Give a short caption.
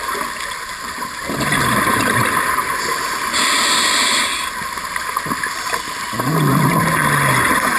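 A scuba diver breathing through a regulator, heard through the camera's underwater housing.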